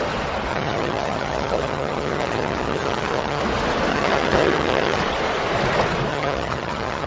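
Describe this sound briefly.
Black Sea waves washing in and breaking against a shore of large boulders, a steady rush of surf that swells louder a few times as bigger waves hit the rocks.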